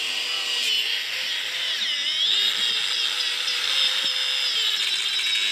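Electric angle grinder with a cutting disc running under load as it cuts through the rubber of a small golf-buggy tyre; its steady whine dips in pitch and recovers a few times as the disc bites.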